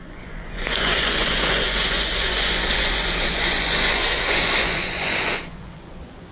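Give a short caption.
Fuse coated with pyrotechnic prime burning and throwing sparks, with a steady hiss.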